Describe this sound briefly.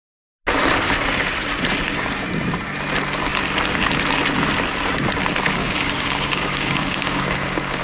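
Mountain bike ridden down a gravel track: tyres crunching and clicking over gravel with wind on the microphone and a steady low hum.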